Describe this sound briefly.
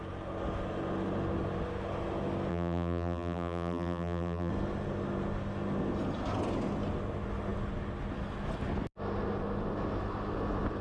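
An engine running steadily.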